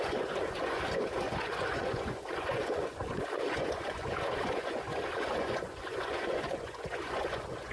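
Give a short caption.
Choppy sea water sloshing and splashing against the hull of a small wooden outrigger boat, with wind, swelling and ebbing.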